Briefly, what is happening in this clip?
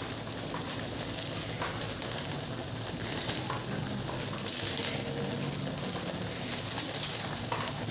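A cricket chirring steadily at one high pitch, with a few light clicks of a utensil in the pot.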